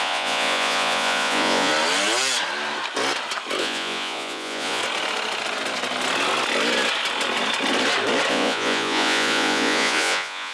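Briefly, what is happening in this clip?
300cc enduro motorcycle engine running hard off-road, its revs rising and falling over and over as the throttle is worked.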